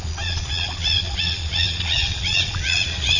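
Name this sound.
bird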